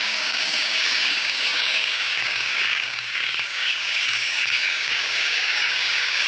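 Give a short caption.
N-scale model train running along the track, heard from on board: a steady rattling whir from its motor and wheels on the rails, with a low hum and a few brief clicks.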